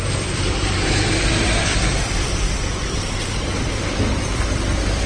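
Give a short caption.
Street traffic.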